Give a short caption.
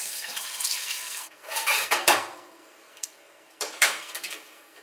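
Kitchen tap running over frozen cherry tomatoes in a ceramic berry bowl, the water pouring through the bowl's holes into the sink to thaw them.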